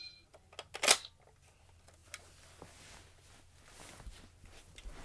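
Plastic clicks and clacks from working the action of a toy M1 Garand rifle: a sharp click at the start with a brief ring after it, a loud clack about a second in, then quieter handling rattles.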